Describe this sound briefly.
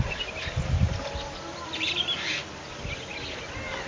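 Birds chirping and trilling in short high calls over a steady outdoor background, with a faint wavering hum underneath.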